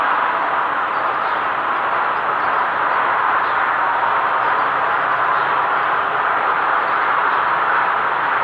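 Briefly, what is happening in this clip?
Steady, even rushing noise with no distinct events: the background din of a steelworks heard from a distance.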